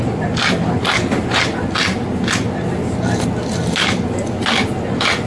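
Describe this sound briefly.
A hand pepper mill grinding black peppercorns.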